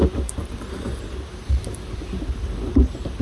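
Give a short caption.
A few faint clicks and knocks of a plastic glue-tab dent lifter being handled and set over a glued pull tab on a car body panel.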